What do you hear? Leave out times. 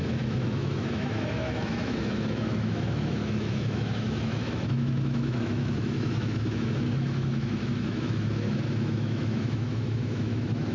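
Several car engines running at low revs, a steady low rumble as cars idle and roll in.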